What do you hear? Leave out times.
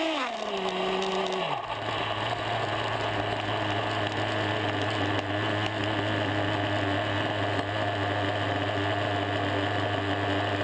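Force .21 nitro engine of an Ansmann Virus 3.0 RC buggy running at a steady idle.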